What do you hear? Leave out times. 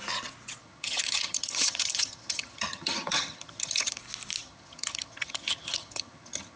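Clear plastic candy wrapper of a marshmallow crinkling and tearing as fingers handle it and pull it open, in clusters of sharp crackles.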